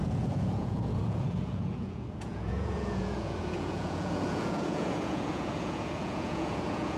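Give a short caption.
1997 GMC Safari's 4.3-litre V6 idling with the air conditioning on max and the blower on high while the system is being recharged with refrigerant.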